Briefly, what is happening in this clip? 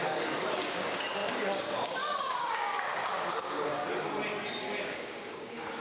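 Table tennis ball clicking off bats and the table in a rally, over steady background chatter of people in a large hall.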